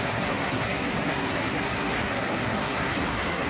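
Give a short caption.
Steady rushing of a river in heavy flood, fast water breaking over standing waves, with a deep rumble underneath.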